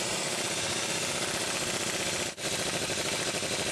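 Power wrench running on the center screw of a harmonic balancer puller, pressing the balancer off a small-block Chevy 350 crankshaft. It runs in loud stretches with a brief break about two and a half seconds in, and stops just before the end.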